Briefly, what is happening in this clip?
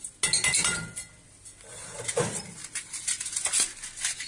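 Metal clatter from handling a round metal bread griddle and its sheet-metal oven: scattered knocks, clinks and scraping.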